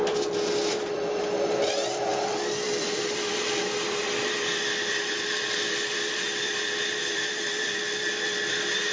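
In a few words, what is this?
bandsaw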